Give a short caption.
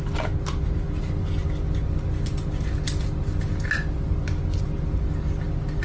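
Cardboard box pieces, tissue paper and small accessories handled and set down on a table: scattered light clicks, taps and short rustles over a steady low hum.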